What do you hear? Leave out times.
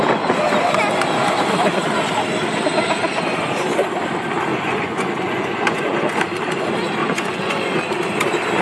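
Hard plastic wheels of a child's battery-powered ride-on toy Jeep rolling over asphalt, a steady rumble, with children's voices under it.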